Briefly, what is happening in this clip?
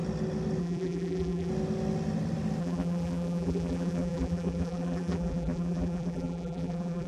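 Bobcat T770 compact track loader's diesel engine running steadily under work, with a whine from the loader's hydraulics that slowly rises and falls in pitch as the arms lift and tip the bucket.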